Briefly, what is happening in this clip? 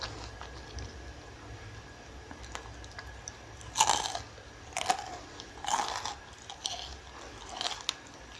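Crunching bites into crispy fried potato-and-onion pakoras, with chewing.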